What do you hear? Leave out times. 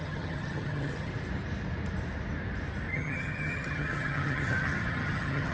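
Low, steady drone of distant diesel locomotives approaching along the line, their engine note shifting a little.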